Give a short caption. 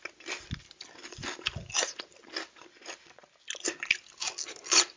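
Close-up crunching and chewing of raw baby carrots and celery sticks, a rapid run of sharp crisp crunches that comes in clusters with short pauses between bites.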